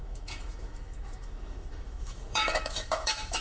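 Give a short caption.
A spoon scraping and clinking against a mixer-grinder jar and a bowl as coarsely ground stuffing masala is emptied out. Faint scraping.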